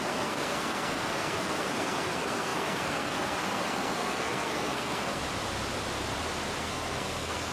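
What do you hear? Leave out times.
A shallow mountain stream rushing steadily over rocks and riffles.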